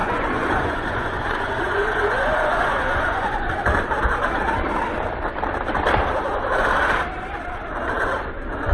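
Electric 1/10-scale RC short course trucks running, their motors whining and gliding up and down in pitch with the throttle over a steady rushing noise.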